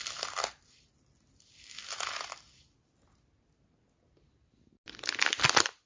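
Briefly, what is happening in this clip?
Plastic snack packets crinkling and corn sticks crunching as they are crushed between the fingers, in short bursts with pauses.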